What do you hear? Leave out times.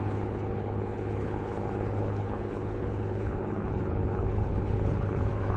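A passing general cargo ship's diesel engine droning with a steady low hum and several steady tones.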